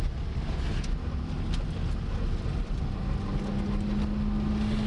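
Ford Fiesta Mk1 driving on a gravel road, heard from inside the cabin: a dense engine and tyre rumble, with a steady engine note that grows stronger about halfway through and a few sharp ticks.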